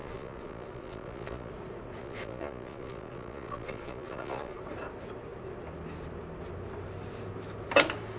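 Fingers rubbing and scraping over the greasy metal of a snowblower's engine base and drive pulley, with small scattered clicks and one sharper knock a little after seven and a half seconds in. A steady hum runs underneath.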